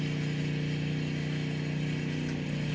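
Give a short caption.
Car engine idling with a steady hum.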